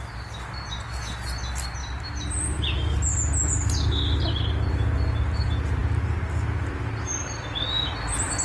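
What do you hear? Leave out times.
Small birds chirping in short, high calls throughout.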